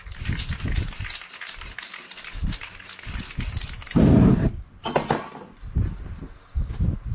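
Aerosol spray-paint can hissing in a run of short bursts over a paper stencil, with a louder rush about three and a half seconds in and a shorter one just after. Low handling thumps and paper rustle as the stencil sheet is moved and lifted.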